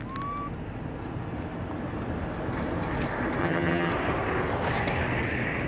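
A steady rushing noise that swells about halfway through and stays loud, with one short rising squeak about half a second in.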